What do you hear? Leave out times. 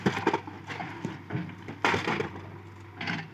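Broken rock and rubble crashing and clattering in a JCB 3DX backhoe bucket as it scoops and dumps into a tractor trailer.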